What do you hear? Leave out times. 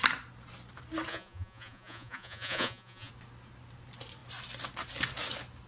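Raw cabbage leaves crunching and tearing as they are pulled apart by hand, in irregular bursts of crisp crackles with quiet pauses between.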